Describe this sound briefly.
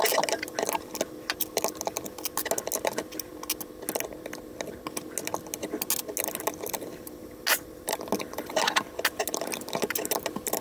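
Plastic LEGO bricks clicking and tapping as they are picked from a loose pile and pressed onto a baseplate.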